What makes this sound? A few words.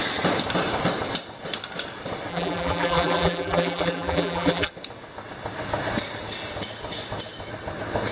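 power hammer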